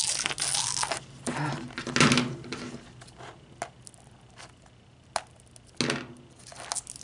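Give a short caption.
Clear plastic shrink-wrap around a plastic surprise egg being cut with scissors and torn off, crinkling and tearing in several bursts, with a few sharp clicks in between.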